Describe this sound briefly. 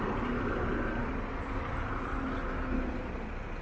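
Ashok Leyland coach's diesel engine running close by, a steady low sound with no change in pace.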